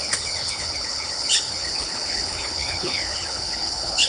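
Steady, high-pitched insect chorus, with a few faint short chirps over it.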